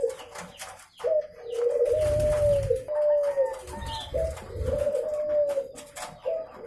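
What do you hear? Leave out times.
Ringneck doves cooing.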